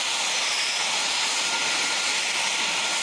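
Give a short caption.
Eurofighter Typhoon's twin Eurojet EJ200 turbofans running, a steady jet whine and hiss that changes abruptly a few times.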